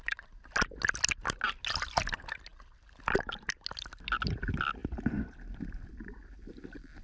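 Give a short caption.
Sea water sloshing, gurgling and splashing around a camera moving in and out of the surface, heard partly underwater as a muffled low rumble, with many short irregular splashes.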